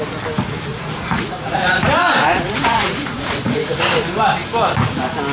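A basketball bouncing on a concrete court in a few scattered thuds, amid a laugh and players' voices.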